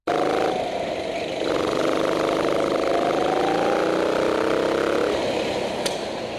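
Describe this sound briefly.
Go-kart engine at full throttle, heard from on board the kart. Its pitch climbs as the kart accelerates and falls back several times as the throttle is lifted.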